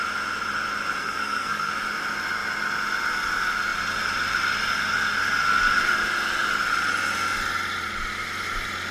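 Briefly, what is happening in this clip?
Kubota B2710 compact tractor's three-cylinder diesel engine running steadily, driving a BearCat 540 chipper/shredder through the PTO, with a steady high whirr from the spinning chipper.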